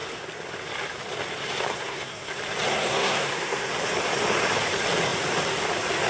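Steady hissing rush of skis sliding over packed snow as the skiers move down the slope, mixed with wind on the microphone; it grows louder about two and a half seconds in.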